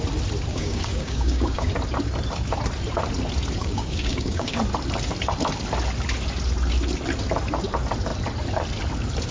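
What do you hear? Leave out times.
Water pouring and trickling off a turning water wheel: a steady splashing with many small sharp drips and a few louder splashes.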